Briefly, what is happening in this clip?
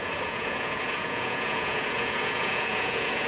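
Vacuum pump of a CNC router's vacuum hold-down table switched on and running up.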